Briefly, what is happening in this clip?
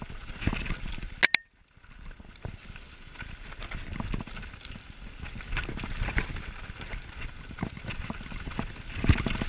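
Mountain bike rolling fast downhill over loose stones and gravel: tyres crunching and the frame and parts rattling with many small knocks over a steady low rumble.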